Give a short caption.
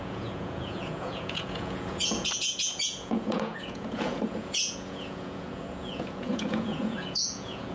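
Wooden vise parts handled and fitted together by hand on a workbench.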